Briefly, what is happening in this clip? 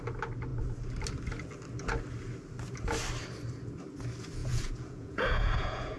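Fabric being pressed with an iron: a few light clicks and knocks as the iron and fabric are handled.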